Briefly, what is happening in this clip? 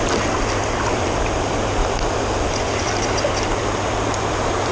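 Steady rush of river water with light ticking from a KastKing Zephyr 1000 spinning reel being cranked.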